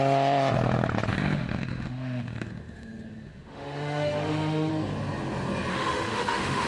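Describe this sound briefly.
Ford Fiesta rally car's engine pulling hard through the gears at full throttle, the pitch climbing and falling back at each upshift, several times in a row.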